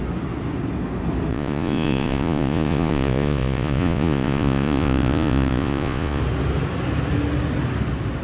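Street traffic: cars and motor scooters driving past, with engine noise that swells about one and a half seconds in as a scooter passes close.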